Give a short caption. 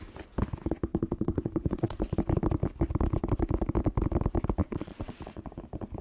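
Fingers tapping rapidly on a whole red bell pepper right at the microphone, a dense, fast patter of light taps over a steady low note.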